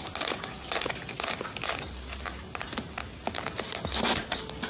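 A cat crunching dry food from a bowl: faint, irregular crunches several times a second.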